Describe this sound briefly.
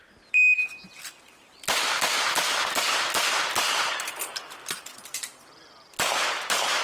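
Revolver gunfire during a practical-shooting stage.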